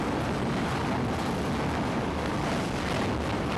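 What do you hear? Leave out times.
Passenger coach of a Rajdhani Express rumbling steadily over a long river bridge, heard from on board through an open window, with scattered clicks from the wheels.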